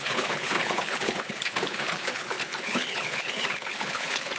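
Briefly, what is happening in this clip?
Heavy hail falling: a dense, steady clatter of hailstones striking the paved ground.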